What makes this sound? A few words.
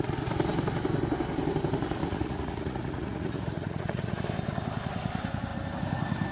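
helicopter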